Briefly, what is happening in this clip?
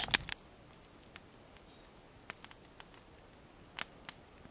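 Cooking sounds at a simmering soup pot.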